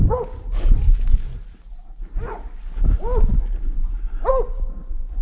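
Bear-hunting dog barking, single barks a second or more apart with two in quick succession near the end. Low thumps and rumble come from the rifle-carrying hunter moving through the forest.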